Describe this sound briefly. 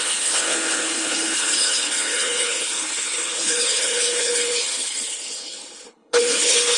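Corded circular saw cutting along a glued-up wood board, with a steady motor hum under the cutting noise.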